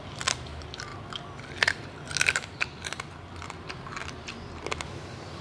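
Close-up biting and chewing of crunchy food, blue crab in a spicy papaya salad, with a handful of sharp crunches at irregular intervals, several close together in the middle.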